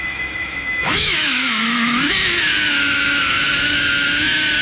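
Cinewhoop FPV drone's motors and ducted propellers whining at idle, then throttled up for take-off about half a second in with a sharp rise in pitch that falls back. A second short surge comes about two seconds in before the whine settles to a steady pitch in flight.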